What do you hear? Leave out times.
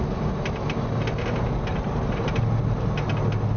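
Car's engine and tyres on a rough unpaved road, heard from inside the cabin: a steady low drone that swells now and then, with scattered clicks and rattles from the road surface and the car body.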